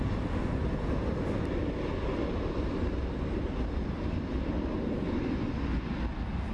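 Boeing 737-800's CFM56-7B turbofan engines at takeoff thrust: a loud, steady jet roar as the airliner accelerates down the runway.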